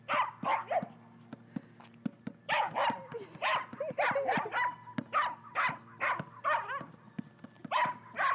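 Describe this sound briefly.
Dachshund barking in rapid bouts of high yaps with short pauses between them, while a basketball thuds steadily as it is dribbled on asphalt.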